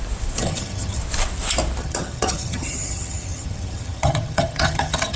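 Light clicks, taps and rubbing of hands working new fuel line down into a strimmer's plastic fuel tank, with a quick run of clicks near the end.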